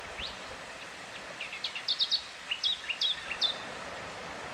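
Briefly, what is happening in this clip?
A small bird chirping.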